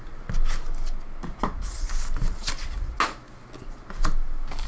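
Hard plastic trading-card cases being handled and set down on a table, giving about half a dozen light clicks and taps a second or so apart.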